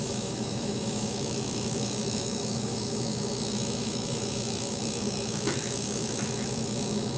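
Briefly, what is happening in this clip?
High-frequency facial machine running: its glowing glass electrode wand is worked over gauze on the face, giving a steady electrical buzz with a hiss. This step comes after extractions and is meant to help close the pores.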